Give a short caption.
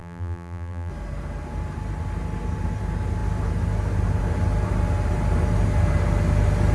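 MerCruiser 4.3L V6 sterndrive of a Bayliner 185 bowrider running at high speed on a full-throttle run.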